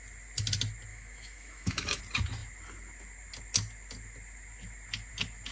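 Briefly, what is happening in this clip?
Light, irregular clicks and taps of small parts and tools being handled while a cassette deck's mechanism is reassembled.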